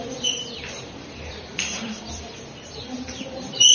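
Chalk writing on a blackboard: faint scratchy strokes with short, high squeaks of the chalk, the loudest squeak near the end.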